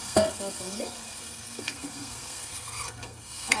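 Mutton curry in gravy sizzling in a pan, freshly thinned with water, while a metal spoon stirs it. There is a sharp clink of the spoon against the pan about half a second in.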